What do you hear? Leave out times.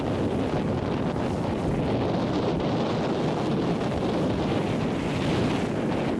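Steady, loud wind noise on the microphone, over the wash of a slightly choppy sea around a moving boat.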